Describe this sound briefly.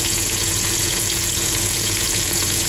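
Whole flour-dredged blue whiting frying in a pan on a gas stove: a steady sizzle with faint small crackles, over a faint steady hum.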